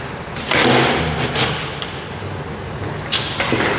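Handling noise close to a phone's microphone: a loud knock and rustle just under a second in, then a sharp knock with a short scrape near the end, as things are moved around.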